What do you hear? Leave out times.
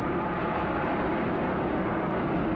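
UPS Boeing 767-300F freighter's jet engines running as it rolls out on the runway after landing: a steady, loud rumble.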